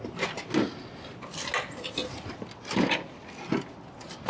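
A series of light knocks and clinks, about one a second, from an aluminium-step fibreglass step ladder being handled and stepped on as it is moved along the car.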